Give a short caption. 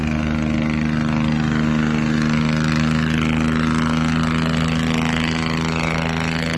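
A diesel engine running steadily: a constant low hum with a couple of strong, unchanging tones, and an even hiss over it.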